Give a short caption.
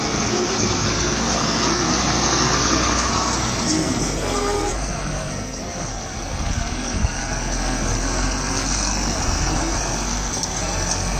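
Diesel engine of an Ashok Leyland tipper lorry running as the lorry drives slowly and manoeuvres.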